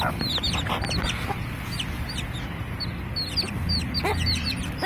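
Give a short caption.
Chicks peeping continuously in short, high, falling notes, with an adult hen clucking low now and then. A few sharp knocks stand out above the peeping.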